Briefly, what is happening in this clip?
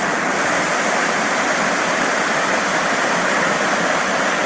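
Mountain stream rushing white down a channel in smooth rock slabs.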